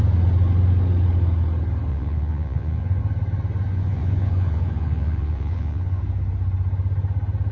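Golf cart motor running steadily as the cart drives slowly along, a constant low hum with a fast, even pulse.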